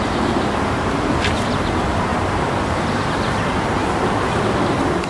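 Steady outdoor background noise in an open park, a dull even rush with a few faint high chirps over it; it drops away shortly before the end.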